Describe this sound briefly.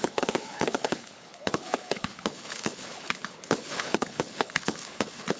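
Consumer fireworks going off.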